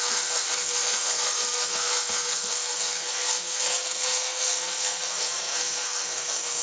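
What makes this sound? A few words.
angle grinder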